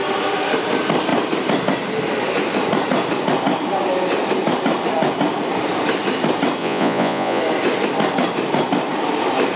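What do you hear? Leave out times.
JR East E233-2000 series electric train pulling away from a station.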